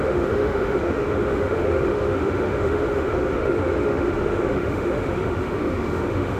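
Glass electric kettle heating water as it comes up to the boil: a steady rushing, bubbling noise from the heating plate.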